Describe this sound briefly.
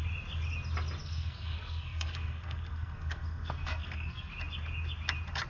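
Small birds chirping repeatedly over a steady low hum, with scattered light clicks.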